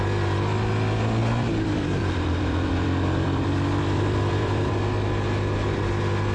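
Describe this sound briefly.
Honda TR200 Fat Cat's single-cylinder four-stroke engine running at a steady cruise while riding, with wind rush on the microphone.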